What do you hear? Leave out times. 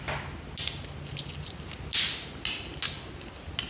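Hands handling small plastic slime containers over a glass dish.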